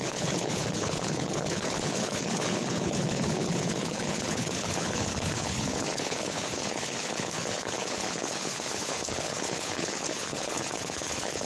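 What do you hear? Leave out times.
Light rain falling on wet pavement and puddles: a steady patter of many small drops.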